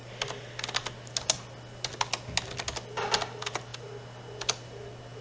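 Computer keyboard being typed on: a string of irregular key clicks as a short terminal command is entered, over a steady low hum.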